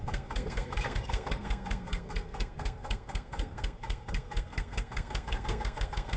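A tractor engine idling with an even, rapid chugging of about seven beats a second.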